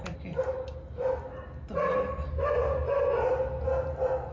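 A dog whining and yelping in a string of short, repeated pitched cries.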